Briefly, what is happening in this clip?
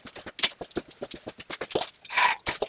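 Scraping and rustling of hands and tools working under a car at the transmission pan, with scattered metallic clicks.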